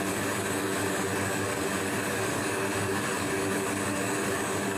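Steady whir of a fan with a low, even hum underneath, unchanging throughout.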